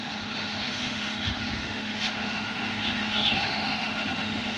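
A small sedan's engine running steadily at low speed as the car creeps backwards over a dirt track. A few short bird chirps come over it about a second in and again about three seconds in, with a single click a little past two seconds.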